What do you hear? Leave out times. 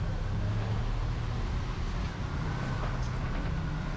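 Steady low rumble of a vehicle running.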